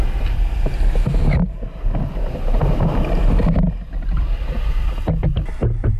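Muffled underwater rumble and rushing water picked up by a camera in its underwater housing as a hooked fish is reeled up, cutting abruptly in places. A run of sharp clicks and knocks comes near the end.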